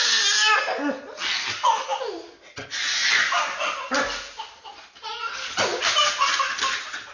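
A toddler laughing hard, belly laughs in repeated bursts.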